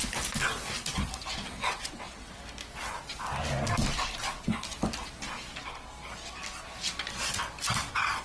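Two dogs play-fighting: scuffling with many sharp clicks and scrapes, and short dog vocal sounds, the loudest about three and a half seconds in.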